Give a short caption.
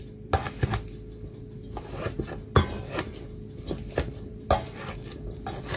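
Potato masher working boiled potatoes in a stainless steel bowl.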